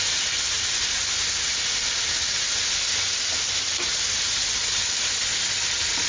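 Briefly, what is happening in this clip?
Food sizzling steadily as it fries in a pan.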